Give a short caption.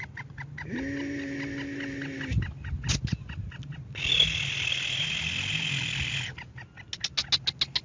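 Male black francolin calling: several bouts of rapid, harsh, clicking notes.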